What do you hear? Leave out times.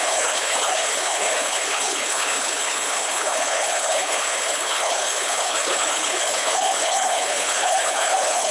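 Steady background ambience: an even hiss with a constant thin high-pitched whine and a faint, uneven murmur underneath, with no distinct calls or knocks.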